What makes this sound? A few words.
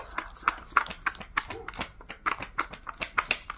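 book page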